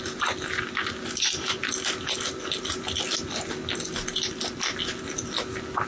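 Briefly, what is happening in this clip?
Close-miked eating: chewing with wet mouth sounds and crunching, heard as many short clicks and crackles, over a faint steady hum.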